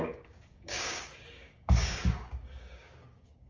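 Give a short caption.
A man's strained grunt, falling in pitch, and a sharp hissing exhale under the effort of heavy 106-pound kettlebell cleans.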